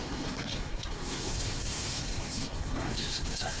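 Thin plastic masking sheeting crinkling and rustling as it is handled and smoothed over a car body, with scattered crackles, over a low steady hum.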